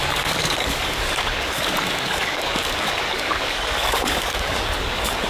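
Shallow trout creek running over stones, with small splashes at the water's surface, one a little louder about four seconds in.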